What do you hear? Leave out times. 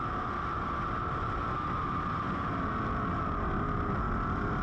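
Sprint car engines running on a dirt oval, their pitch rising and falling as the cars circle.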